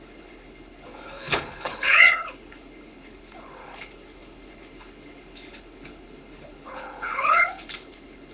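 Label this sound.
cat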